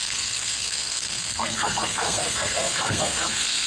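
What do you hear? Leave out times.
Spice-crusted salmon fillets frying in hot oil in a pan.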